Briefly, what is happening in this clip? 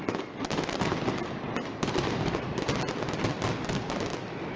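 Mascletà firecracker barrage: a dense, continuous crackle of rapid bangs from strings of firecrackers, loud and unbroken, with a faint whistle gliding up now and then.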